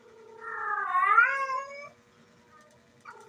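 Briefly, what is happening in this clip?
A female domestic cat in heat yowling.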